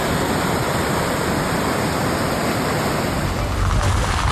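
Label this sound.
rushing noise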